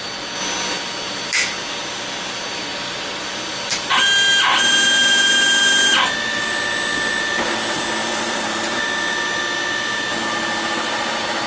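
Stepper motors of a home-built 3D printer whining as the print head moves: a steady high whine begins about three and a half seconds in, jumps in pitch a couple of times, then settles into a steadier, quieter tone. A single sharp click comes about one and a half seconds in.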